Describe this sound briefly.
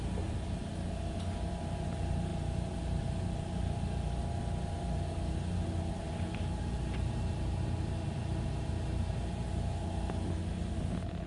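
Engine-room machinery running steadily: a loud low drone with a few steady hum tones.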